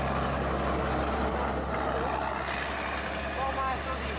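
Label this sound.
truck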